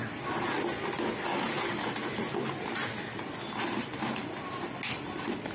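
Scissors cutting through a cardboard box and its packing tape: irregular snips, scrapes and crackles of card, with one sharper snap about four and a half seconds in.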